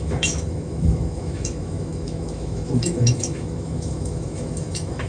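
A dried red chilli sizzling faintly in a little hot oil in a kadhai, giving scattered small pops and ticks over a low steady hum.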